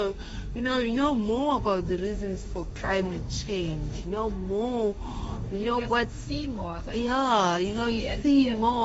Bat Centre, South Beach, Durban, South Africa - Faith for complete freedom...
The terrace of the BAT centre. Overlooking Durban's port. Jazz form the Cafe Bar. And April's elections in South Africa approaching. The Durban poet, writer and activist Faith ka-Manzi talks about her vision of complete freedom and her wish for political education of young people. Attitudes of "don't say a word!" are lingering not only in old township stories; which, none the less, she also tells. Faith ka-Manzi has been engaged in numerous political campaigns and is particularly concerned about issues of gender and sexual rights.
22 February 2009, ~14:00